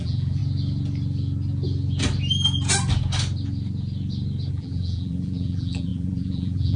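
Small birds chirping faintly and repeatedly over a steady low hum, with a few short clicks and a brief high chirp about two and a half seconds in.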